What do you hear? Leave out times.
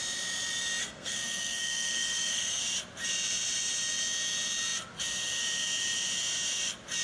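Automated liquid-handling robot running: a low steady hum.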